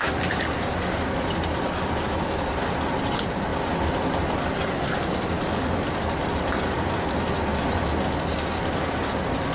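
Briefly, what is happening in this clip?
Razor-blade scraper working old grip residue off a bicycle handlebar, with a few sharp clicks and taps of the metal tool against the bar.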